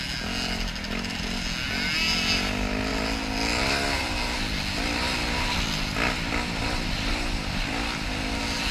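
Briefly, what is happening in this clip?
Yamaha WR250 dirt bike's single-cylinder four-stroke engine running under way, its pitch rising and falling as the throttle is opened and eased off, with wind noise over the microphone.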